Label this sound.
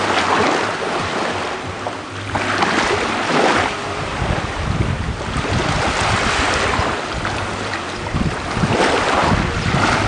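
waves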